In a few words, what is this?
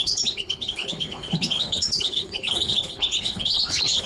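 finch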